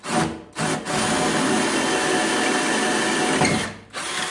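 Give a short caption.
Parkside PBSA 20-LI A1 20 V cordless drill drilling a hole in a wall. A few short trigger bursts start the hole.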